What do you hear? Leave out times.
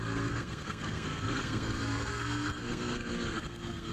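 Honda CG 150 Fan single-cylinder four-stroke engine running on the road, its pitch rising and falling several times with throttle and gear changes, under a steady rush of wind noise.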